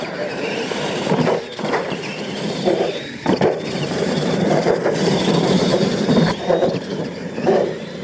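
Radio-controlled monster trucks racing side by side across a dirt track: their motors and drivetrains give a high whine that rises and falls over the hiss of tyres on dirt.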